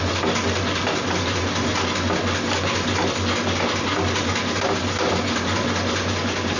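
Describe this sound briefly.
Spatula stirring okra and tomato in a nonstick pan: frequent light taps and scrapes against the pan.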